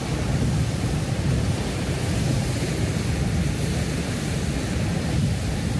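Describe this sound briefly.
Ocean surf breaking and washing around coastal rocks: a steady, unbroken rush of water.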